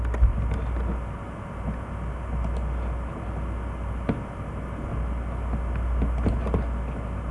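A few sharp, separate clicks from computer mouse and keyboard use, over a steady low hum.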